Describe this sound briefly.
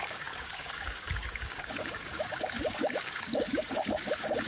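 Small mountain stream trickling.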